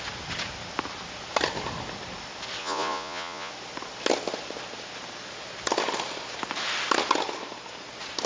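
Tennis rally: the ball is struck by rackets with sharp pops about every two and a half seconds, with softer ball bounces between the strikes.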